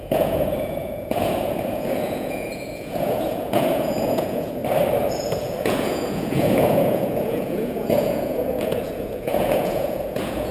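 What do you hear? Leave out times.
Padel rally.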